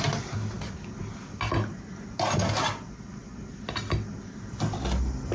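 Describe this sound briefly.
Metal spatula scraping and knocking against a metal baking tray while lifting baked pastries off it: a string of separate clinks and knocks.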